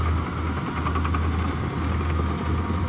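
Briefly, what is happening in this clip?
Heavy earthmoving machine's diesel engine running steadily under load, a low drone with a fainter whine that slowly rises and falls.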